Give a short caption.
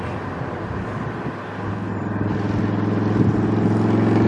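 A motor vehicle passing close by outdoors.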